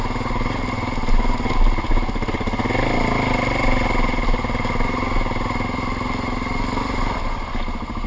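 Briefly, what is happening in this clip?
Suzuki DR-Z400 dual-sport motorcycle's single-cylinder four-stroke engine running as the bike rides a rough, rocky trail. Two sharp clicks and a few thuds come from the bike working over the stony ground.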